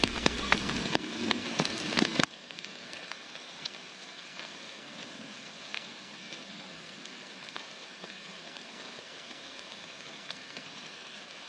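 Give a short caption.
Rain falling on forest leaves: a steady hiss of rain with scattered heavier drops ticking.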